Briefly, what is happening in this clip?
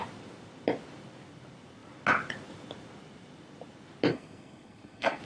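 Hands striking each other and the body while signing, giving about ten irregular sharp taps and slaps.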